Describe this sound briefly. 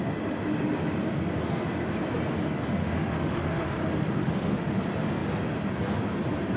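Covered hopper cars of a freight grain train rolling past: a loud, steady rumble and clatter of steel wheels on the rails.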